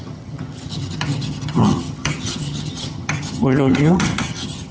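Chalk scratching and rubbing on a chalkboard in a series of short strokes as words are written. A man's voice sounds briefly twice, about two seconds in and again near four seconds, louder than the chalk.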